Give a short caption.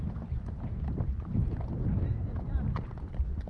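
Hoofbeats of horses moving along a dirt track, irregular knocks over a heavy low rumble of wind on the microphone.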